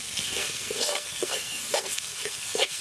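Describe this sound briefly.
Steel ladle stirring and scraping onions, capsicum and spice powders around a hot black iron kadai, with oil sizzling under frequent short scrapes and clinks of the ladle on the pan: the masala being sautéed until its raw smell is cooked off.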